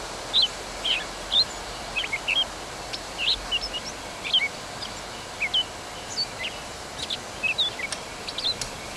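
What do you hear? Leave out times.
Birds chirping.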